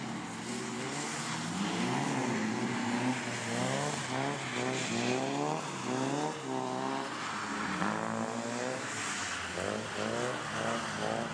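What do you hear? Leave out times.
Nissan S-chassis drift cars (S14, 180SX, Sil80) drifting on wet asphalt. The engines rev up and down over and over as the cars hold their slides, with some tyre squeal.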